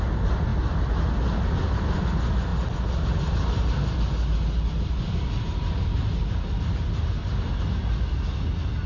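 A freight train of autorack cars rolling past close by: a steady, loud rumble of steel wheels on the rails.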